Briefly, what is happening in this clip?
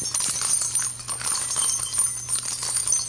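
Continuous jingling of small bells, a dense shimmer of tiny metallic strikes, used as a section-transition sound, with a faint steady hum underneath.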